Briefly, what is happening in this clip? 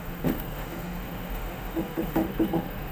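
A wooden spatula knocking and scraping against a metal wok of heating oil.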